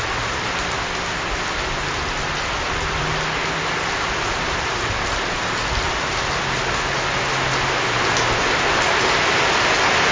Medium heavy rain 2
background, weather, soundscape, atmos, ambience, atmosphere, rain, atmo, background-sound, ambient